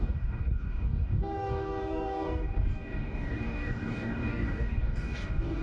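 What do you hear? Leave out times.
Union Pacific freight locomotive horn. There are two blasts early on.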